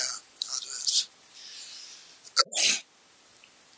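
A person sneezing once, sharply, about two and a half seconds in, after a few short breathy hisses.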